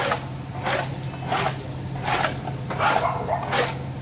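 A dog barking repeatedly, about once every 0.7 seconds, over a steady low hum.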